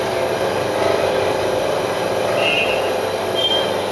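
Gemstone polishing machine running steadily in the workshop, a continuous motor whir with a rubbing, grinding edge. Two short high squeaks come over it, about two and a half and three and a half seconds in.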